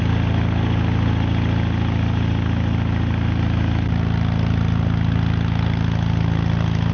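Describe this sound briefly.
Grob G109B motor glider's propeller engine running steadily at high power on its takeoff run and climb-out.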